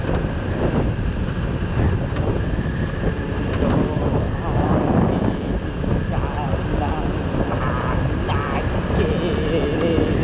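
Wind rushing over the microphone with the running of a Kymco Like 125 scooter's small single-cylinder engine beneath it, as the scooter rides along at a steady speed.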